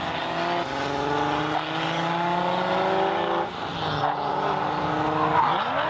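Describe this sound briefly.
Drift car engines revving hard.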